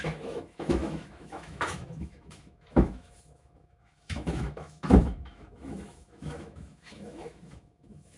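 Heavy 6/3 electrical cable being worked by hand over wooden floor joists overhead: irregular scraping and rustling, with a few sharp knocks, the loudest about a third of the way in and just past the middle.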